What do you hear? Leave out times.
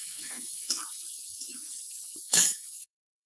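Green peas frying in hot oil in a steel kadai, with a steady sizzle and a metal spatula clinking and scraping against the pan as they are stirred.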